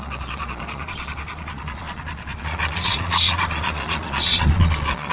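Pit bull panting, a few quick breaths in the second half, with a low thump near the end.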